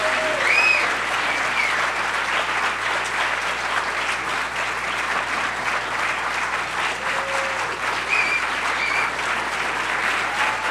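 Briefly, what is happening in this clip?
Audience applauding steadily for a long stretch, starting sharply and holding an even level.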